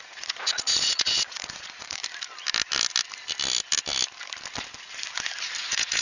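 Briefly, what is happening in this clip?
Rapid, irregular clicking and rattling from carpentry work on wood framing.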